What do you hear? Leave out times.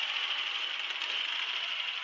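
Homemade bandsaw sawmill cutting through a log: its small gas engine running steadily and the band blade sawing the wood, growing slightly fainter.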